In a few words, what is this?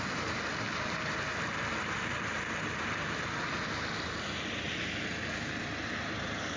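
car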